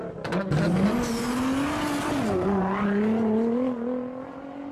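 Car engine revving. Its pitch climbs, drops about two and a half seconds in, then climbs again as it fades out. A few sharp pops come near the start.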